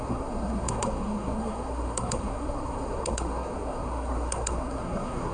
Sound effects > Objects / House appliances
CMPTKey-Blue Snowball Microphone Logitech M187 Mouse, Clicking Nicholas Judy TDC
A Logitech M187 computer mouse clicking.